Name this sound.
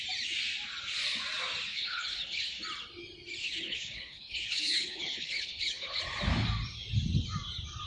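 bird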